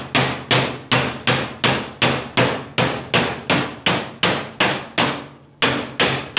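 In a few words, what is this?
rubber mallet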